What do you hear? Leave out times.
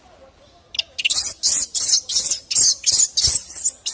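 Infant macaque shrieking in distress as its mother grabs and knocks it down.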